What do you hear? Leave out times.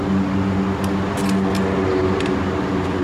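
Wooden chess pieces clacking down on the board and chess clock buttons being pressed in quick blitz play.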